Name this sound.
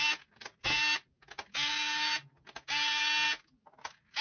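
electric screwdriver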